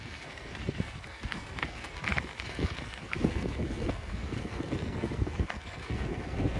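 Wind buffeting the phone's microphone during a bike ride, a steady rumble with scattered small knocks and rattles from riding over bumpy ground.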